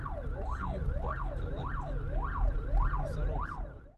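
Emergency vehicle siren sweeping rapidly up and down, a little under two cycles a second, over the low rumble of a car on the road; it cuts off abruptly near the end.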